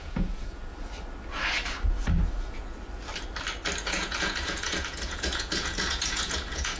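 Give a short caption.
Plywood parts of a parallel-link planer jig being handled and fitted together: single wooden knocks and bumps, and two runs of rapid clicking as the link arms are bolted on.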